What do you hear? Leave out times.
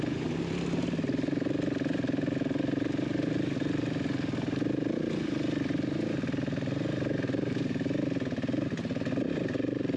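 KTM adventure motorcycle engine running steadily under load on a rough trail climb, with small changes in throttle.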